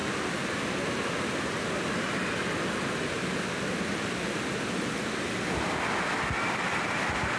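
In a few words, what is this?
water park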